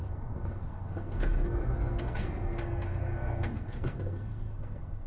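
Metal-framed glass entrance door being pushed open and swinging shut: a heavy thump about one and a half seconds in, then a steady hum for about two seconds, with several sharp clicks near the end as it closes.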